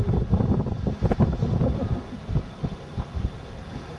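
Wind buffeting the camcorder's microphone: an irregular low rumble with uneven thuds.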